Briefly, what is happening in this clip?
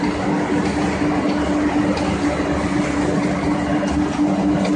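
Pet food production line machinery running steadily: a constant electric-motor hum over an even mechanical rush from the kibble conveyor.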